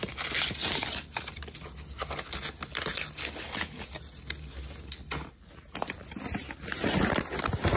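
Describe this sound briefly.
Cardboard packaging being handled.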